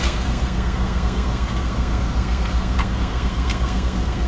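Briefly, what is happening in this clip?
Fishing boat's engine running steadily, a constant low hum with a faint higher whine, with a few light knocks here and there.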